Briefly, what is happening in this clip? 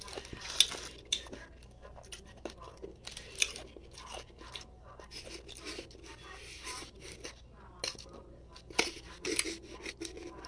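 Refrozen ice being bitten and crunched close to the mouth: a run of crisp crunches and crackles, irregular, with louder bites here and there.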